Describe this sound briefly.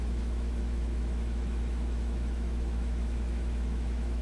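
A steady low mechanical hum that does not change.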